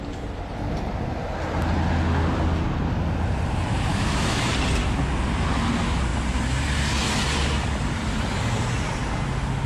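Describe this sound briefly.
Road traffic: cars, vans and minibuses passing close by one after another, each swelling and fading over a steady rumble.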